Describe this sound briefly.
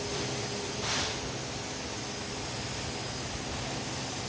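CNC laser cutting machine cutting steel plate: a steady hiss of the cutting head's gas jet and the machine running.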